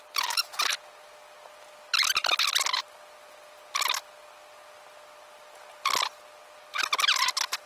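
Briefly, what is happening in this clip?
Computer mouse clicked and dragged in short strokes, making about a dozen bursts of rapid clicks with pauses between.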